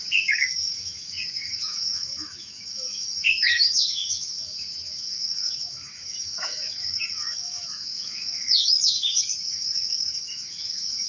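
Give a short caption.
Steady high-pitched chorus of crickets.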